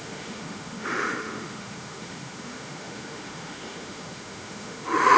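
A shooter breathing while aiming prone: a soft breath about half a second in and a louder, longer exhale near the end.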